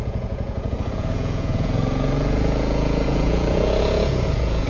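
Honda CRF300L Rally's single-cylinder engine thumping at low revs, then pulling away and growing louder as the bike picks up speed.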